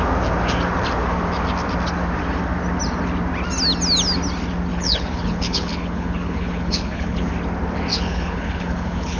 With passing cars, voices and a drony train.
Region Midtjylland, Danmark